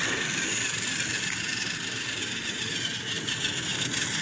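Battery-powered toy Thomas train running on plastic track: a steady motor whir and wheel rattle, with a few faint clicks about three to four seconds in.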